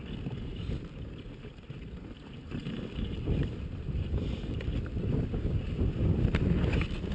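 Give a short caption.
Dog sled running along a packed snow trail: a steady low rumble of the runners over the snow, with an occasional sharp knock from the sled and wind on the microphone.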